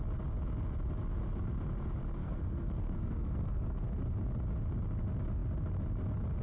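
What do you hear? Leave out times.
2024 Husqvarna Svartpilen 401's single-cylinder engine running at a steady cruise, under heavy wind and road noise on the microphone.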